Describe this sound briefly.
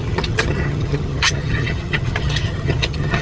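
Close-up eating sounds.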